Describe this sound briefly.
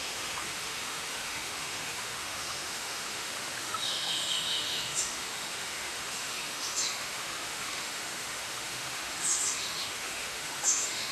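Forest ambience.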